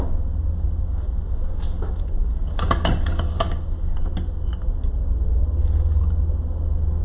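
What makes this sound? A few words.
artificial flowers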